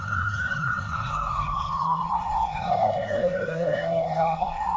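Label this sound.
siren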